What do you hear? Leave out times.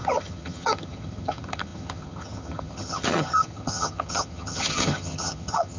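Rabbit squeaking.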